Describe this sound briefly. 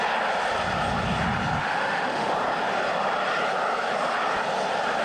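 BAC Lightning F.6's Rolls-Royce Avon turbojet running loudly and steadily on the ground, with no afterburner lit and only one of its two engines going.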